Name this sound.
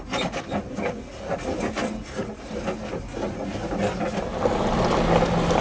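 pickup truck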